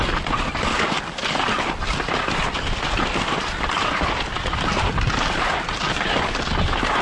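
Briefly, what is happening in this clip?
Touring skis sliding and crunching on snow as a skier climbs uphill on skins, a close, dense crackle of snow under each stride.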